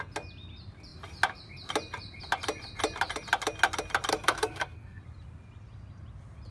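Rapid run of sharp clicks and knocks, several a second for about five seconds, from tugging the recoil pull-start of a StormCat two-stroke generator whose engine has seized and will not turn over. Birds chirp throughout, and a single louder knock comes near the end.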